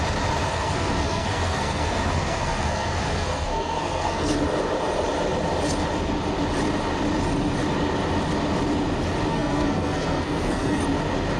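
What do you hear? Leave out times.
Running noise of a passenger train at speed, heard from inside the locomotive cab: a steady rumble of wheels on rail with light clicking.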